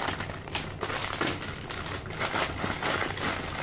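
Foil snack packet crinkling as it is cut open with scissors and pulled apart by hand: irregular crackles, with two sharper, louder crackles about one and a half and two and a half seconds in.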